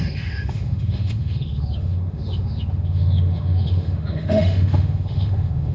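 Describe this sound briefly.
A cage full of young chicks peeping constantly: many short, high cheeps, each sliding downward in pitch.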